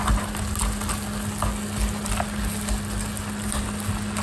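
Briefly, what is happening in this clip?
Goat meat and pomo cooking in a pot: a faint sizzle with scattered light clicks as they are stirred, over a steady low hum.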